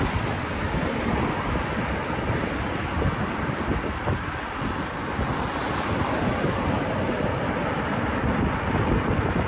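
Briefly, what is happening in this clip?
Wind noise buffeting the microphone of a camera on a moving bicycle, over city road traffic.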